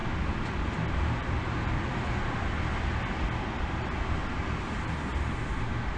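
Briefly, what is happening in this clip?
Steady running noise inside an electric locomotive's cab on the move: a low steady hum over wheel-on-rail rumble.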